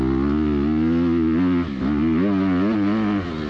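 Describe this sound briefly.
Motocross dirt bike engine at racing speed, heard on board, its pitch climbing and dropping again and again as the throttle is opened and shut through the turns and gear changes.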